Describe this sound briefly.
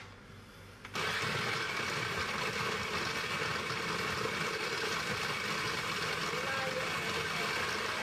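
Kitchen cooker hood extractor fan running.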